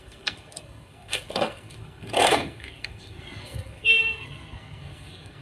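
Metal spatula scraping cooked greens out of a metal wok into a steel plate: a few short scrapes, the loudest about two and a half seconds in. A short high-pitched tone sounds about four seconds in.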